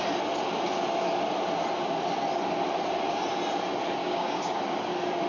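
Inside an MTR Tung Chung Line CAF train running at speed through a tunnel: a steady loud rumble of wheels on rail, carrying a fast, continuous pounding from flat spots on the wheels that blurs into a hovering-helicopter-like throb.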